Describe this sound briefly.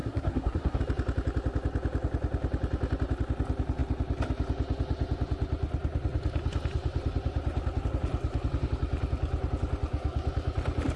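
A vehicle's engine running steadily while driving, with a dense, even pulsing rumble and a few light knocks and rattles from the road.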